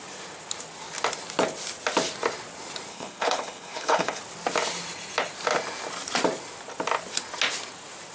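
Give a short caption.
Chain breaker tool being cranked on a motorcycle O-ring drive chain to press a pin out of a link.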